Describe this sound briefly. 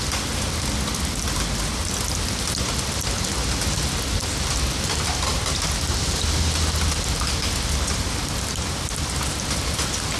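Steady rain falling on wet paving stones and puddles: a constant hiss with many scattered sharp drop splashes close by, over a low rumble.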